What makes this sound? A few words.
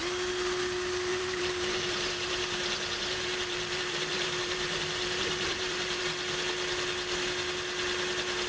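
power drill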